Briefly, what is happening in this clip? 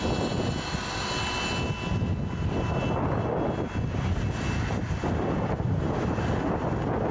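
City bus engine running as a bus pulls away and drives off, with wind buffeting the microphone.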